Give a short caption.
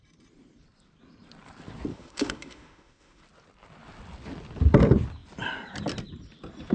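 A few light clicks.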